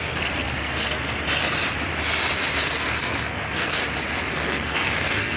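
A thin plastic bag crinkling in the hands in a few short spells, with a sharp click near the end, over a steady low rumble.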